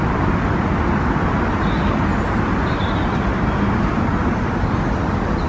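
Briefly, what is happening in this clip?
Steady outdoor background rumble at a lakeside.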